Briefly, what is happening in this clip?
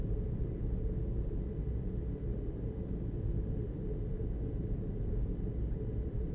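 Steady low background rumble with a faint hum, even throughout, with no distinct events.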